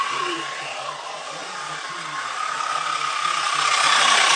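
Toy train running around its track: its small motor and wheels make a steady whir with a thin whine, growing louder near the end as the train passes close.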